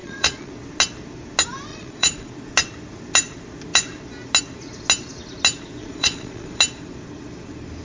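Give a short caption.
Hand hammer striking the red-hot tip of an old cold chisel on a steel anvil, forging it into a square point for a center punch.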